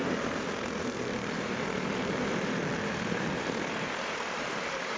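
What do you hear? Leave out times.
A pack of quarter midget race cars running together on a small oval, their small single-cylinder engines buzzing loud and steady as they circle.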